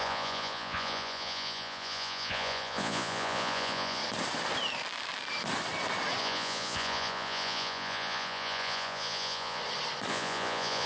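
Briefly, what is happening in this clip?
Aerial firework shells bursting overhead.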